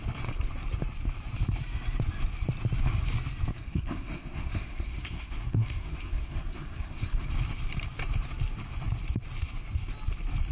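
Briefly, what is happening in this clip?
Ibis Mojo HD mountain bike ridden fast over rough, overgrown singletrack: a steady rumble of wind and trail buzz on the mic.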